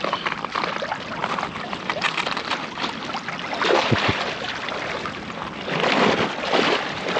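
Shallow sea water splashing and trickling as a person wades and splashes through it, in irregular splashes that are loudest about three and a half seconds in and near the end.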